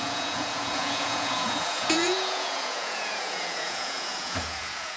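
Porter-Cable 7724 variable-speed portable band saw running and cutting into the steel shank of an auger drill bit held in a vise. There is a steady motor whir and blade rasp, a sharp clank about two seconds in, then a high whine that slowly falls in pitch.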